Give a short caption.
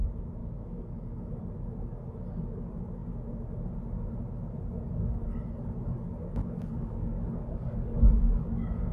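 Steady low road and engine rumble inside the cabin of a moving car.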